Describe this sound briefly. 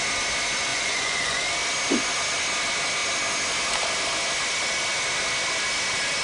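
Milwaukee Super Sawzall reciprocating saw running steadily at full speed, its Torch Nitrus carbide-tooth blade sawing through half-inch steel plate with a steady high whine.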